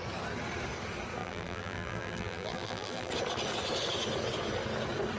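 Radio-controlled scale crawler trucks working over loose dirt and rocks, with a steady mechanical drive sound and tyres crunching on the ground. It swells for a second or two midway and ends with one sharp click near the end.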